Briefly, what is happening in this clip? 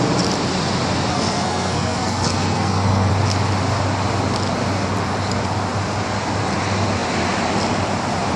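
Outdoor background noise of road traffic.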